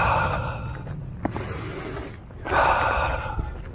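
A man drawing two long, deep breaths in, about a second each, smelling the sea air, over a steady low rumble.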